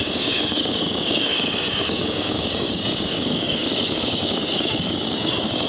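Fireworks display barrage: aerial shells bursting and crackling so rapidly that the reports run together into one continuous, loud din, with no let-up.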